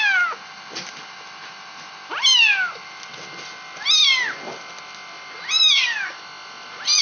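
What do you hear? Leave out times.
Young Bengal kittens meowing.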